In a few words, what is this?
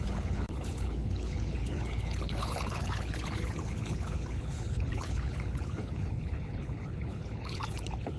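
boat engine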